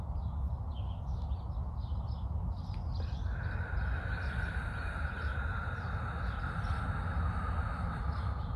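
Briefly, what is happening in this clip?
Birds chirping over a steady low rumble.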